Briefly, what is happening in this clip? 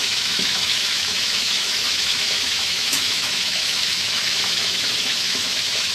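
Sun-dried red tilapia deep-frying in a wok of hot oil.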